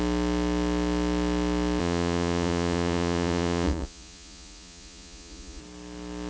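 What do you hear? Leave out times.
Steady electrical mains hum with a stack of evenly spaced overtones, the only sound present.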